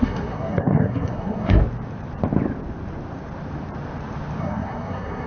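Aerial fireworks shells bursting: about four sharp bangs in the first two and a half seconds, the loudest a little under two seconds in, then only a low steady background noise.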